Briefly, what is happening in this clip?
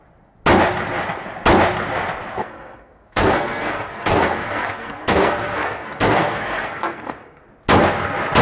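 Semi-automatic AR-style rifle firing a string of about seventeen shots, mostly in quick pairs with short pauses between them, each shot ringing off in echo.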